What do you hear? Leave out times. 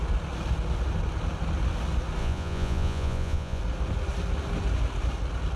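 Nissan 350Z's VQ35HR V6 engine driven hard on track, heard from inside the cabin over loud wind and road noise; the engine note rises and falls repeatedly.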